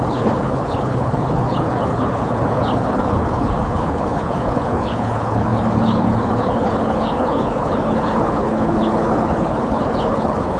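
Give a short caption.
Outdoor background ambience: a steady low hum under an even hiss.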